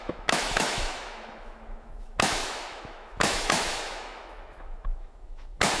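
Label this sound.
rifle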